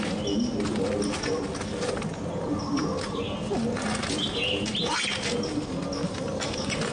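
Short high-pitched chirping calls recurring every second or so, with scattered faint clicks and rustles; the loudest call comes about five seconds in.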